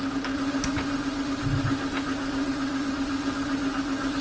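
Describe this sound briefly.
Milling machine running a slitting saw at about 400 rpm as it cuts a screwdriver slot into a small brass bolt head: a steady motor hum with a faint cutting hiss and a few light ticks.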